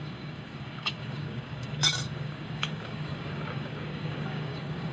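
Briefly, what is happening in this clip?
Scattered metal clinks and taps of a pipe wrench and an adjustable wrench working a threaded metal pipe fitting.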